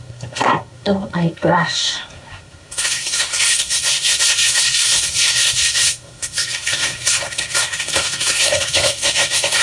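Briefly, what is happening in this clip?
Sponge scrubbing a wet, soaped bathroom surface.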